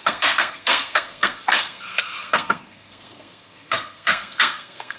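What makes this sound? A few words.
chisel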